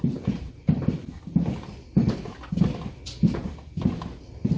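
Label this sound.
footsteps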